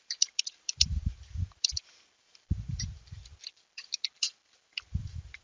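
Computer keyboard typing: quick, irregular key clicks as a terminal command is edited. Three low, muffled bumps of under a second each come between the clicks and are louder than the keys.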